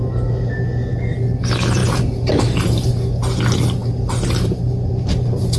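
A person sipping red wine from a glass and working it in the mouth, with faint wet slurping sounds and a short hissy slurp about two seconds in. A low steady hum runs underneath.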